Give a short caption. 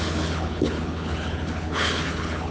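A man's fast, forceful breathing in short irregular bursts, deliberate rapid breaths to get the blood flowing before a full-effort swing.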